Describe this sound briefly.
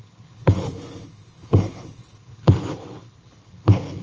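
Embroidery needle stitching through cotton fabric stretched taut in a wooden hoop.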